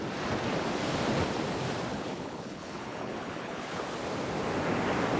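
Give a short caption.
Small sea waves breaking on a sandy beach and washing up the shore.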